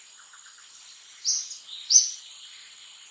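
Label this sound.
bird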